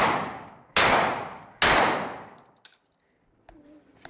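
A handgun fired straight up into the air: three shots roughly a second apart, each with a long echoing tail that dies away before the next.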